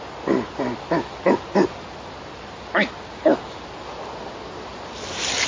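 A man's voice making short, animal-like intimidating sounds, seven in quick succession over the first few seconds, the last two the loudest, meant to scare off a bear or other wild animal. A soft rustling hiss follows near the end.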